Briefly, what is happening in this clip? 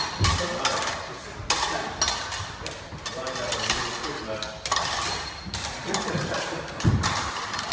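Rapier and dagger blades clashing and binding against each other in a string of sharp metallic clacks, some ringing briefly, with a couple of low thuds.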